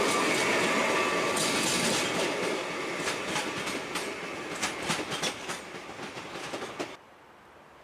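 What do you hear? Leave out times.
Koleje Śląskie 22WEd (Pesa Elf) electric multiple unit running past the platform: a rolling rumble with a steady whine builds up, and the wheels click over rail joints in quick runs. It fades as the train moves off.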